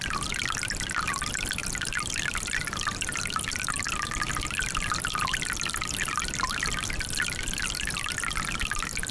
Šlavantai, Lithuania - Water spring running through a pipe
A stereo recording of a water spring running through a specially installed PVC pipe. Some forest ambience and wind can be heard as well. Recorded using ZOOM H5.
Alytaus apskritis, Lietuva, 7 July 2020